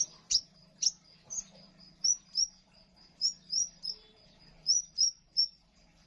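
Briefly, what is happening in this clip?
Male crimson sunbird singing.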